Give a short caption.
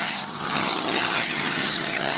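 Racing ATV (quad) engines on a motocross track, several machines revving up and down as they accelerate and back off, the pitch rising and falling again and again.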